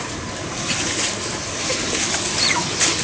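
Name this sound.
otter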